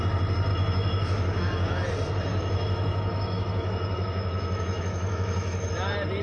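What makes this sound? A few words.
diesel locomotive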